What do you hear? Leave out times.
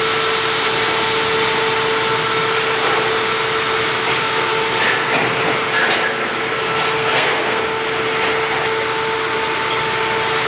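High-reach demolition excavator working, its engine and hydraulics running with a steady whine.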